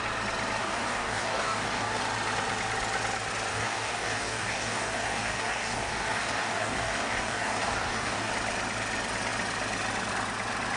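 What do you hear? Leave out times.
Vehicle engine idling steadily at about 1,000 rpm.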